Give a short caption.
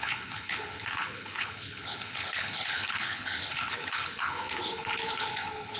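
Plastic Pyraminx (pyramid twisty puzzle) being turned rapidly by hand: an irregular run of light clicks and clacks as its faces and tips are twisted.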